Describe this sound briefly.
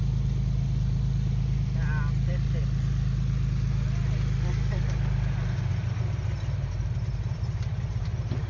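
Single-engine propeller plane's piston engine running with a steady low drone, heard from inside the cabin as it moves on the runway.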